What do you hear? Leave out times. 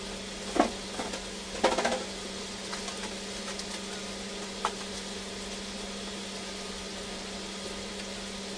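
Steady hiss of heavy rain, with a few scattered knocks and clatters from a room being cleaned.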